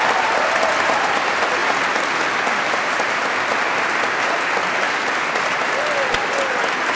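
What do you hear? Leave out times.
Large concert audience applauding steadily and at length in a cathedral, right after a choral piece ends.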